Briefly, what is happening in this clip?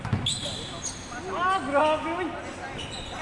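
Basketball bouncing repeatedly on a wooden gym floor.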